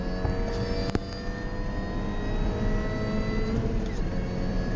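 Mini Cooper S R53's supercharged 1.6-litre four-cylinder engine under hard acceleration, heard from inside the cabin: the revs climb steadily, drop briefly just before the fourth second as if at a gear change, then climb again. A single sharp click about a second in.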